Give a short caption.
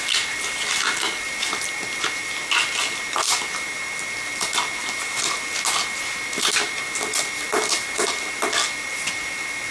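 Puppy mouthing and biting a plastic dog bowl.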